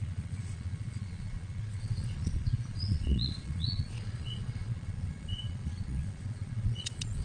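A few short, high bird chirps scattered through the middle, over a steady low rumble, with a couple of sharp clicks near the end.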